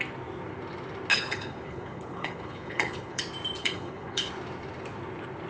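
Chopsticks clicking against a ceramic bowl and dishes, a scattered series of light clinks with the sharpest about a second in, over a steady low background hum.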